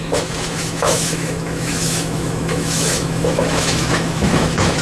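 Knocks and rubbing of a metal vacuum pallet being handled on a CNC mill table, with a sharp knock about a second in and two more near the end. Under them runs the steady hum of the vacuum pump holding the table down, which is a little noisy.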